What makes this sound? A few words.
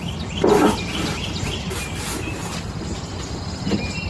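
wood knocking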